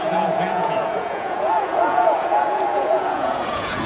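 Mostly speech: a man's voice, like a broadcast commentator's, talking over a steady background wash of stadium noise.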